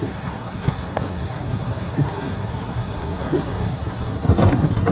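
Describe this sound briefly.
Vehicle driving slowly over a rough, potholed road, heard from inside: steady engine and road noise with scattered knocks and rattles as it jolts over the holes.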